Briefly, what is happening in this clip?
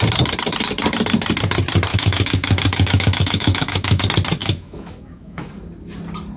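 Wind-up toy chick walking.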